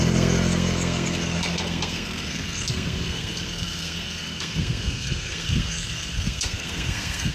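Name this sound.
vehicle engine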